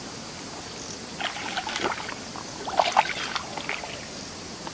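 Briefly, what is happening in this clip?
Hands splashing and sloshing in shallow muddy water, in short irregular splashes.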